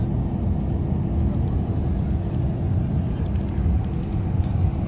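Steady cabin noise inside a Sukhoi Superjet 100 airliner: an even low rumble with a constant hum and a faint high whine.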